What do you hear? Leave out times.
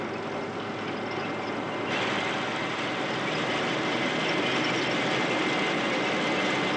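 Vehicle engines running steadily: a dense, noisy rumble with steady whining tones.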